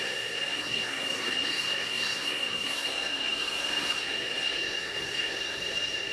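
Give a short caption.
Gas torch running with a steady hissing roar and a constant high whistle as it heats a bent steel edge red-hot for straightening.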